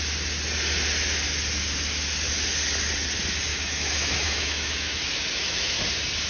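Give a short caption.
Steam locomotive.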